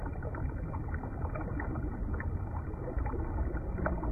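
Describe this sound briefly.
Shallow river flowing over a rocky bed: a steady rushing and rippling of water.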